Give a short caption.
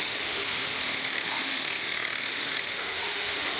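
A pack of four-stroke racing karts running at speed around the circuit.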